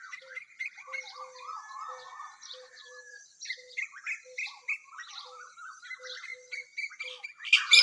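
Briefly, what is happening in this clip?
Baby birds cheeping.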